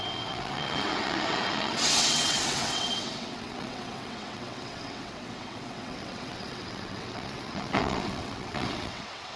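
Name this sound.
reversing beeper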